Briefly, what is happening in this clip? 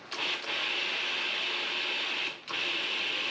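Food processor running, its blade pureeing basil, pine nuts, garlic, cheese and olive oil into pesto.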